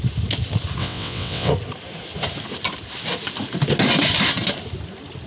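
Handling noises from sacks being loaded onto a donkey's pack saddle: a few separate knocks and clicks, then, about four seconds in, a louder burst of rustling and scraping as a woven plastic sack is lifted and hung against the saddle.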